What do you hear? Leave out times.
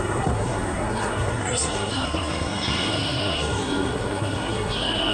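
Outdoor city ambience: a steady low rumble of distant traffic.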